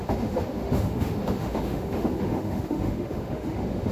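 EMU local train running, heard from on board: a steady low rumble with the wheels clattering irregularly over the rails.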